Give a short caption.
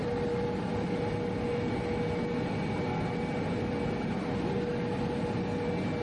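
Boeing 777 jet engines at taxi idle heard inside the cabin, with the rumble of the airliner rolling on its wheels.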